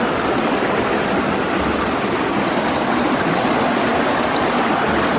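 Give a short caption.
Shallow creek water running over and between rocks.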